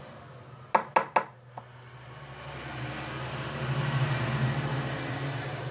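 Three quick sharp knocks on the wooden workbench about half a second in, with a fainter one just after, then a rushing noise that swells and fades over several seconds above a steady low hum.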